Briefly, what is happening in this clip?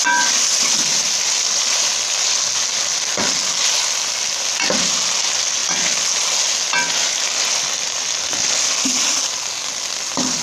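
Mutton liver pieces sizzling in hot oil and masala in a metal pan.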